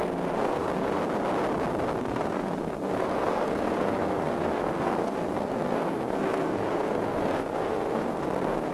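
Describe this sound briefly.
Wind rushing over the microphone of a glasses-mounted camera on a moving bicycle: a loud, steady roar of noise without letup.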